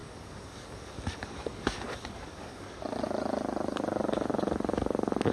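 A chihuahua growling: a low, fast-pulsing growl, short at first, then steady and unbroken from a little past halfway, with a few faint clicks of the phone being handled.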